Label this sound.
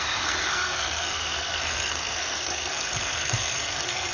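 pneumatic chisel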